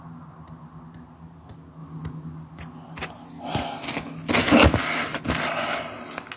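Scraping and rustling handling noise, loudest about five seconds in, with a few sharp clicks, over a faint low hum.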